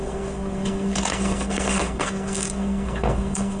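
Grated parmesan cheese being shaken from its canister into a pan of sauce: short scattered rustles and light taps as the can is handled, and a low knock a little after three seconds in. A steady low hum runs underneath.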